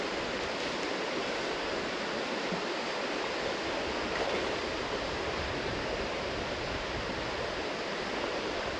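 Small creek running over a shallow rocky riffle, a steady even rush of water, with a brief soft rustle about four seconds in.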